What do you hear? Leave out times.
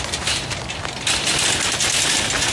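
Wire-mesh utility wagon loaded with plastic buckets, rattling and crunching as it is wheeled over a rough dirt path.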